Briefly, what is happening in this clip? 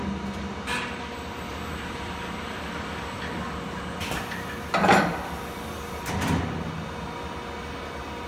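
Thermoforming machine running with a steady hum.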